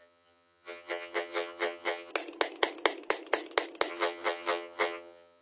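Small hand spray bottle pumped rapidly: an even run of short, sharp spritzes, about five a second for some four seconds, then a louder knock near the end.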